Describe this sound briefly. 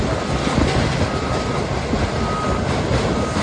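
Heavy quarry machinery working blasted rock, heard from inside a machine's cab: a steady engine and hydraulic rumble with rock scraping and clattering.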